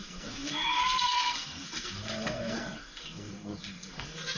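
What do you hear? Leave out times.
Livestock bleating.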